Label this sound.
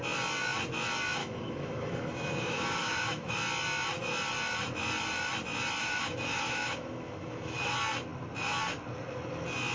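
bench grinder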